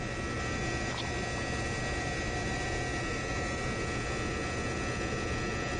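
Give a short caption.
Electric-heat air handler running with a steady electrical buzz and hum; its heat-kit contactor is buzzing but not faulty.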